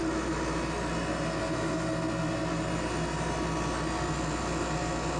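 A 12-volt DC self-contained marine air conditioner, a 5,000 BTU cool-only unit, running: compressor and fans make a steady hum, with several held tones over an airy hiss.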